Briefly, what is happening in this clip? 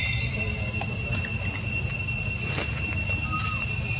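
Insects drone steadily at a high pitch.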